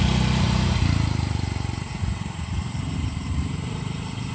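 Small step-through scooter's engine running as it passes close and rides away, its note fading out about half a second in and leaving only a faint low rumble.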